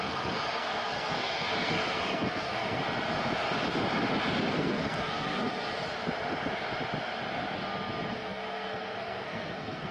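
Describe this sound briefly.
CFM LEAP-1A turbofans of an Airbus A320neo taxiing at low thrust: a steady jet whine with several held high tones over a rushing hiss.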